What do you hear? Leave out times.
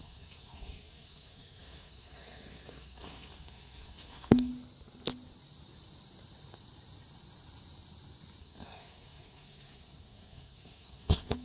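Steady, high-pitched chorus of insects, such as crickets, with a few sharp knocks and clicks.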